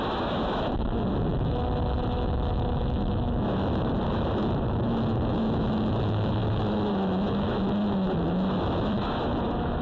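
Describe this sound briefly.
Blade 350 QX2 quadcopter's four brushless motors and propellers running in flight, close to the onboard camera: a loud, steady drone whose pitch wavers as the throttle changes.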